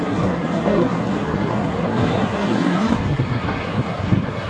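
Embraer 190's twin GE CF34 turbofan engines running at taxi power, a steady jet rumble and rush as the airliner turns to line up for take-off.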